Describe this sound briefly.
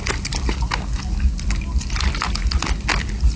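Water sloshing and splashing with many sharp slaps and clicks, as fish are caught and pulled from the water of a fish corral.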